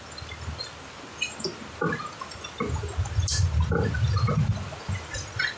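People eating rice and chicken with their hands: small squishes and clicks of fingers working food on plates, with chewing, and a few louder knocks about three to four seconds in.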